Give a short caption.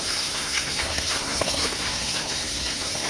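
A wet, soapy rug being scrubbed with a stiff hand brush: irregular brushing strokes over a steady watery hiss.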